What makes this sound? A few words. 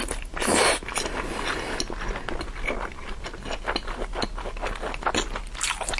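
chewing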